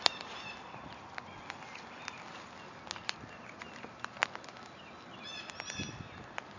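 Kindling of thin sticks crackling with sharp, irregular snaps as a small campfire catches. A bird gives a short burst of chirps about six seconds in.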